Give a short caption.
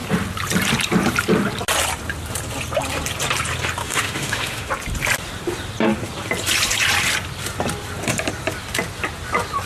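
Water splashing and dripping as hands wash lettuce leaves in a stainless-steel basin, with irregular small splashes and clicks.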